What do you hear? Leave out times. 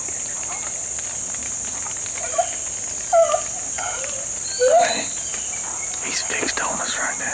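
Steady high-pitched insect chorus.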